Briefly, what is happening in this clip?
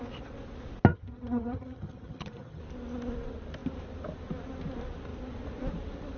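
Honeybees buzzing in a steady hum around an open hive, single bees flying close past the microphone with a pitch that rises and falls as they pass.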